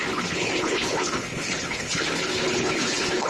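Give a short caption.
Steady hiss of a gas stove burner on low flame heating a pan of dry sugar as it begins to melt.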